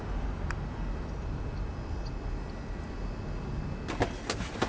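Car driving at night, heard from inside the cabin: steady low engine and road rumble, with a few sharp clicks and knocks near the end.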